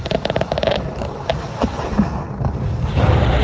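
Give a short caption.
Handling noise from a handheld camera moving over a countertop.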